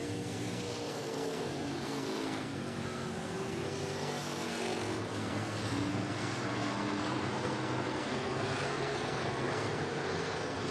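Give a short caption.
Several street stock race cars' engines running together around the track. Their pitch rises and falls again and again as the cars speed up, slow and pass.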